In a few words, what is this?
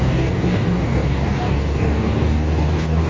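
road traffic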